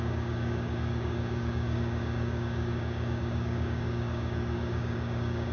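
A steady low hum with faint higher tones and an even hiss, unchanging throughout.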